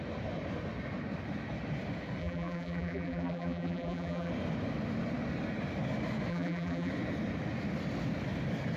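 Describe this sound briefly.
Freight train cars rolling past at speed.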